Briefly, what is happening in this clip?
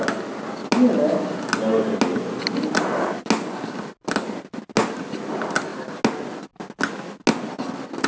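Aari hook needle punching through fabric stretched taut on an embroidery frame while small chain stitches are worked.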